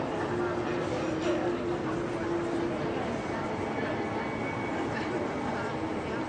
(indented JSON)
{
  "title": "Museums Quartier main yard, Vienna",
  "date": "2011-08-16 16:28:00",
  "description": "people and sound art in the MQ on a sunny afternoon",
  "latitude": "48.20",
  "longitude": "16.36",
  "altitude": "189",
  "timezone": "Europe/Vienna"
}